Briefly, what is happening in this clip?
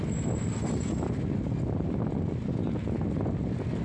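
Wind buffeting the microphone of a handlebar-mounted phone on a moving bicycle: a loud, steady rumbling roar.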